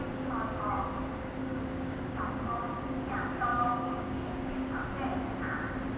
Kaohsiung Station - train
Before starting the train noise, Train traveling through, Sony ECM-MS907, Sony Hi-MD MZ-RH1
高雄市 (Kaohsiung City), 中華民國, February 2012